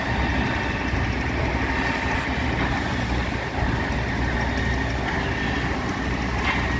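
Steady low rumble of vehicle engines running.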